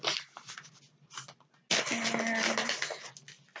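Crinkling and crackling of blind bag packets being handled and squeezed, in short bursts and then a denser stretch about two seconds in, with a closed-mouth hum over the crinkling.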